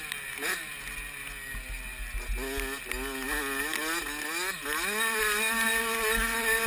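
Dirt bike engine heard from a camera mounted on the bike, revving up and down through the gears. The pitch falls over the first couple of seconds, then climbs in steps from about three seconds in, holds high and steady, and drops sharply near the end. Low thumps sound under it.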